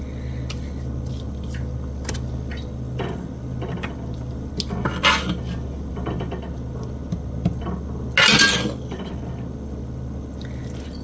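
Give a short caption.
Kitchen handling sounds: scattered small clicks and clinks of dishes and utensils over a steady low hum.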